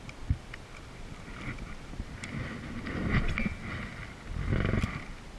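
Water swishing and splashing around a paddleboard in two swells, with a sharp knock about three seconds in.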